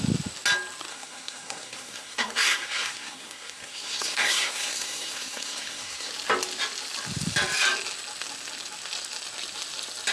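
Sliced steak and cheese sizzling on a Blackstone flat-top griddle, with a metal spatula scraping and clacking against the steel cooktop about half a dozen times.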